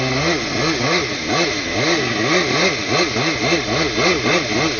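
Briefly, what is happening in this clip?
The Dasa 850 two-stroke twin of a stand-up freestyle jet ski runs under way with a steady note and small shifts in pitch, over rushing water.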